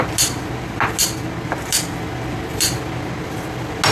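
Kitchen scissors snipping a plate of boiled taro leaves: six sharp clicks of the blades closing, at uneven intervals about a second apart.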